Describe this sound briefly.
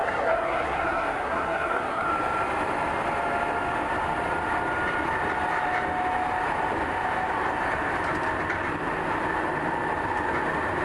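Seibu 9000 series electric train accelerating.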